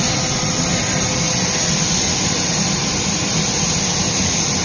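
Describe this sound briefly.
Steady whooshing hiss of air-purifier fans running.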